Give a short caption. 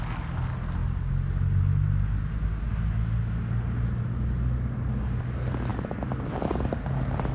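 A low, steady engine drone from an unseen motor.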